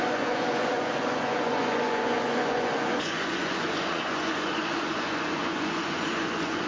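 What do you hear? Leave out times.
Claas Jaguar 950 self-propelled forage harvester at work chopping maize.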